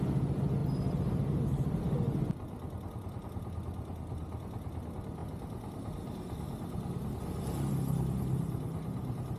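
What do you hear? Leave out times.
Motorcycle engine running with road and traffic noise while riding in city traffic.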